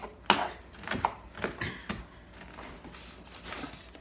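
A kitchen knife chopping crisp cooked bacon on a wooden cutting board: a handful of irregular knocks of the blade on the board in the first two seconds or so, then quieter.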